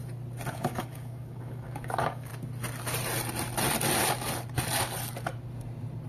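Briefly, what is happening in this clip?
Packaging being handled on a desk.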